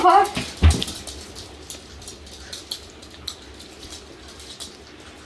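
A woman's laugh trails off at the start, then a soft thump comes just under a second in. After that there are faint, scattered ticks of small chihuahuas' claws on a laminate floor as the dogs play.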